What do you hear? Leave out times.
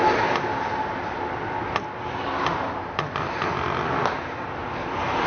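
Wind rushing over the microphone, mixed with road traffic noise.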